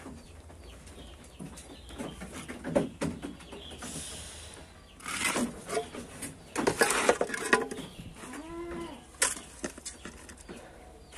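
Handfuls of damp goat feed mash being scooped and dropped into a plastic trough, rustling and knocking at irregular moments. A goat gives one short bleat about eight and a half seconds in.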